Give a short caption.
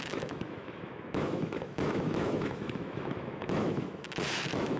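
Lesli 'Dark Water' 144-shot firework cake firing: a rapid, unbroken run of shell launches and star bursts. Several stretches of brighter hissing come through along the way.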